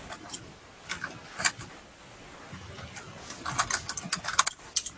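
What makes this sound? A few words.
keyboard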